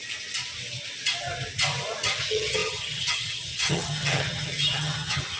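Restaurant kitchen noise: a steady hiss of food frying with many quick clinks of dishes and utensils. A low steady hum joins about three and a half seconds in.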